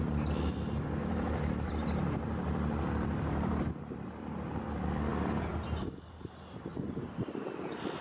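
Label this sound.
traffic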